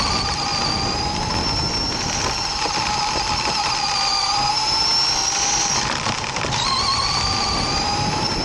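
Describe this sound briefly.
RC dirt oval race car heard from a camera on its own body.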